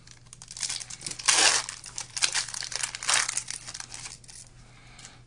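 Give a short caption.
A trading-card pack wrapper being torn open and crinkled in the hands.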